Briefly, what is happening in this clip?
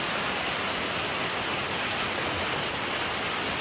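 Steady rain falling, an even hiss with no change through the stretch and only a few faint clicks above it.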